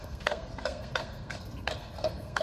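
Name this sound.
horse hooves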